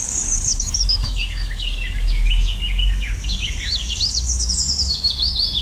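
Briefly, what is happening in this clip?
Songbirds singing and chirping, many short overlapping calls and whistles without a break, over a faint low rumble.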